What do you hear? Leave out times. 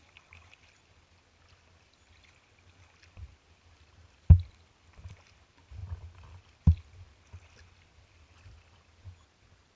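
A kayak being paddled on calm water.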